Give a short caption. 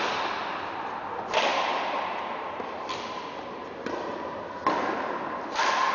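Badminton rally.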